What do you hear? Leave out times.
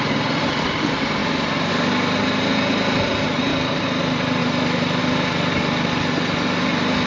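The 313 cc single-cylinder engine of a BMW G310GS motorcycle running steadily while riding along.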